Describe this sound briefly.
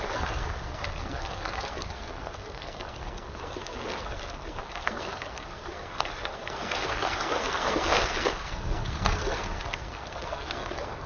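Small ocean waves washing onto a sandy beach.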